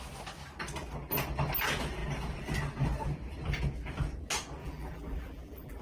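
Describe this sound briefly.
A quiet room with a few faint, scattered clicks and knocks over a low hum.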